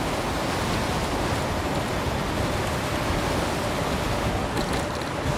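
Steady rush of wind buffeting the microphone while riding an electric bike at speed.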